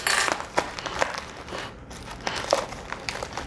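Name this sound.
plastic bag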